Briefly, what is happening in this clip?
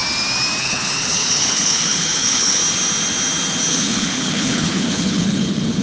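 Jet airliner engines at takeoff power.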